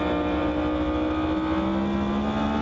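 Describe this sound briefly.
Onboard sound of a Yamaha R1's crossplane inline-four at high speed on track, with wind rush.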